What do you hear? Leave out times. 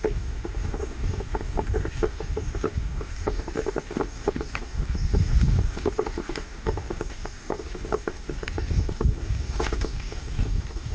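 Mountain bike rolling over a rough, cracked concrete road, with frequent rattles and clicks from the bike and its mounted camera, under steady wind rumble on the microphone.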